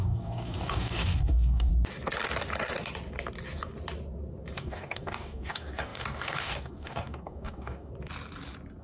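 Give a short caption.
Household handling noises.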